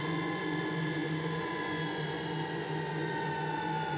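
Opened VCR fast-forwarding a sticky VHS tape: a steady motor-and-reel whine whose pitch slowly falls as the tape winds. The tape is being wiped with furniture polish on a paper pad as it runs, and it now winds freely instead of dragging.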